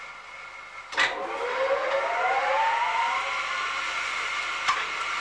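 Belt-driven cooperage machine with a large flywheel running with a steady whine. A sharp clank comes about a second in, followed by a second whine that rises in pitch over about two seconds, and there is a lighter click near the end.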